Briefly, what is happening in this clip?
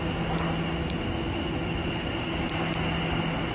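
Electric passenger train standing at a platform, its equipment giving a low hum that comes and goes over steady station noise. A few sharp clicks are heard.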